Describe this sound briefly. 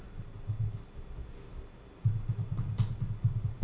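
Typing on a computer keyboard.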